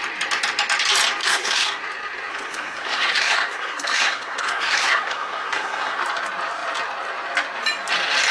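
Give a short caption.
Glass marbles rolling round the plastic funnels of a Galt marble run: a steady rolling whir broken by sharp clicks as marbles knock together and drop through the funnel holes.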